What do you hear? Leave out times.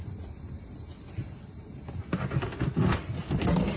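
A yellow plastic bucket is handled and set down on concrete, giving a few knocks and thumps.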